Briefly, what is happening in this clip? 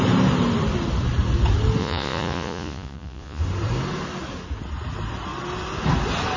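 Vehicle engine revving under load, its pitch climbing and falling several times, over a steady rush of tyre and wind noise.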